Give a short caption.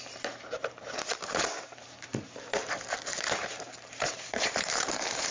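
Plastic shrink-wrap on a trading card hobby box being slit with a knife and torn off.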